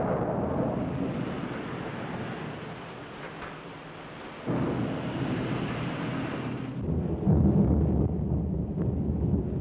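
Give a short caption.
Heavy storm surf breaking against rocks.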